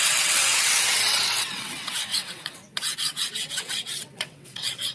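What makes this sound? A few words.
angle grinder, file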